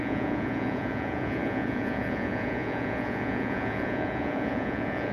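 Model trains running on a large layout: a steady rumble of wheels on track with electric motor hum.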